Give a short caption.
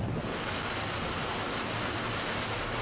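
Wind blowing on the microphone over a steady wash of outdoor noise.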